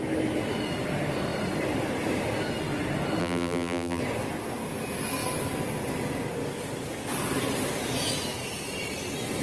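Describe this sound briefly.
Frecciarossa high-speed train passing through the station at speed close by: a loud rushing run of wheels and air.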